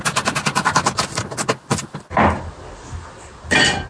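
Kitchen knife slicing a green pepper into strips on a wooden cutting board: quick blade taps about eight a second for a couple of seconds, then a few separate louder knocks.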